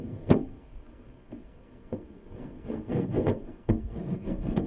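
Hands rubbing and pressing small stick-on sound-deadening pads onto the bare metal inner skin of a van's rear door, with a few sharp knocks on the panel, two in the first second and one near the end.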